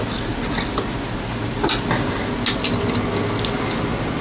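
Crab shell picked apart by hand: a few faint, sharp clicks and cracks of shell, the sharpest a little under two seconds in.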